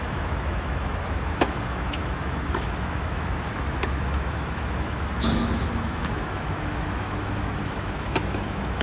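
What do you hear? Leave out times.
Tennis balls struck by rackets.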